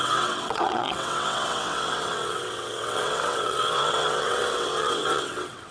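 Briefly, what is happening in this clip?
Dirt bike engine revving.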